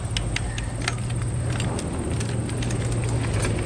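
Scattered light metallic clicks and ticks of hand tools working on a mountain bike's rear derailleur, which had been found loose, over a steady low hum.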